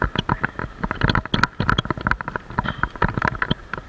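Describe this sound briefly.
Riding noise picked up by a bicycle-mounted camera: rapid, irregular rattling and knocking as the bike rolls over the paved road, over a steady rumble.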